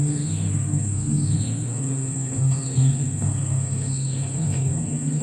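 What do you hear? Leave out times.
Outdoor rural ambience: a steady high-pitched insect drone.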